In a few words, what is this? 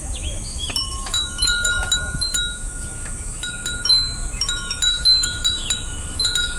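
wind chime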